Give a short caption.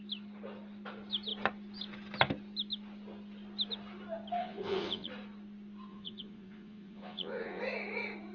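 Kadaknath chicks peeping.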